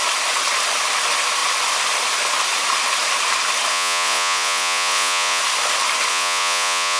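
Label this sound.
stream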